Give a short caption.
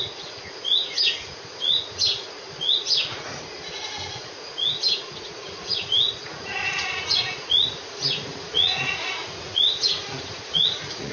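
Outdoor animal sounds.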